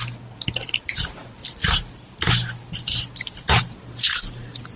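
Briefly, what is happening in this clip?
Close-up food-preparation sounds.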